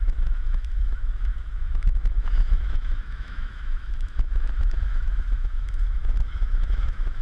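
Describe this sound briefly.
Wind rumbling on the microphone of a camera carried downhill on snowblades, over the steady hiss of the short skis sliding on snow.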